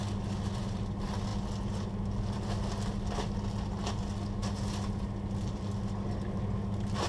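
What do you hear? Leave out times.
Clear plastic packaging bags rustling and crinkling as bagged clothes are picked up and handled.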